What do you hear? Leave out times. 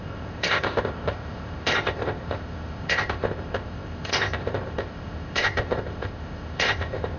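Automatic drop hammer on a Geoprobe 8040DT rig striking the drive rods in a steady, even rhythm of sharp metallic blows, each with a short ring. The blows drive a split-spoon sampler out of the bottom of the hollow-stem auger into the soil to take a sample. The rig's engine hums steadily underneath.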